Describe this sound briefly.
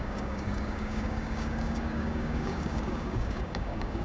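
Steady rumble of traffic from the surrounding car park.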